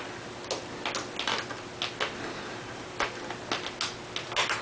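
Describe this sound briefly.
Hand socket ratchet clicking in short, irregular runs as the thermostat housing bolts are tightened down.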